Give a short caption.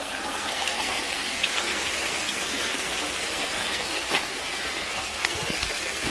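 A small mountain creek running over rocks: a steady rushing trickle of water.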